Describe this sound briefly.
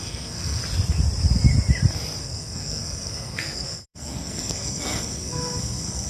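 Steady, high-pitched chorus of insects trilling in fields and trees.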